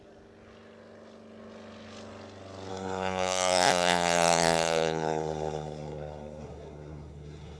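A propeller-driven aerobatic biplane makes a low pass. The engine and propeller grow louder to a peak about three and a half seconds in, the pitch drops as it goes by, and then the sound fades.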